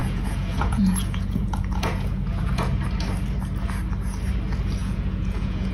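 Kitten eating dry kibble from a plastic bowl: quiet, scattered crunching clicks over a steady low hum, with one short low-pitched sound about a second in.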